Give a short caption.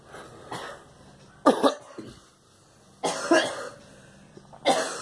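A woman coughing in fits.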